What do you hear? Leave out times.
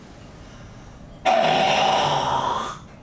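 A man's loud, breathy vocal exhalations and groans, with no words, five in all.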